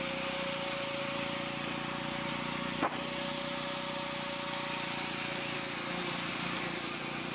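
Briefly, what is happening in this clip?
Angle grinder running against the edge of a round sheet-steel disc, grinding the rim of a chimney cap: a steady whine with a hiss over it, turned well down in the mix.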